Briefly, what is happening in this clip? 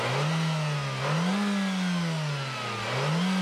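Nissan Juke Nismo's 1.6-litre DIG-T turbocharged four-cylinder engine revved repeatedly while stationary.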